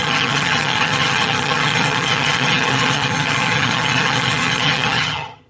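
Small electric mini food chopper running steadily as it grinds chicken gizzards fine, its motor stopping about five seconds in.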